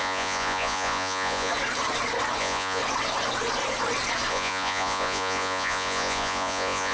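Steady faint background hiss.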